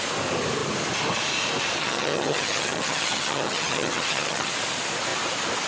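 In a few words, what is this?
motorcycle engine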